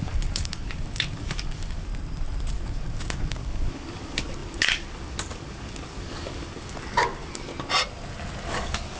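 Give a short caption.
Cooking utensils clinking and scraping against a pan on a camp gas stove, many short knocks with a few longer clattering scrapes, ending with food being served from the pan into a bowl.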